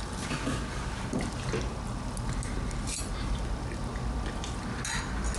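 Soft chewing of steamed broccoli close to the microphone: a few small crunches and wet mouth clicks, with a light tap of the fork on the dish near the end.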